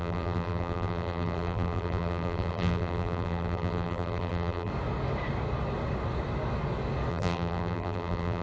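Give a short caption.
Diesel railcar's engine idling steadily while the train stands at the platform, heard from inside the car.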